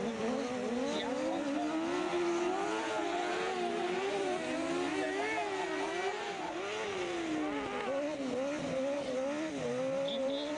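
Engines of off-road racing buggies revving hard, the pitch rising and falling over and over as the buggies slide through the corners.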